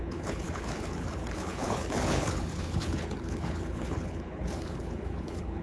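Rustling and soft handling noises from clothes and paper being moved about by hand, swelling to a louder rustle about one and a half to two and a half seconds in, over a low steady hum.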